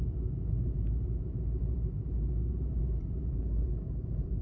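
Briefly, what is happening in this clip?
Car driving along a city road.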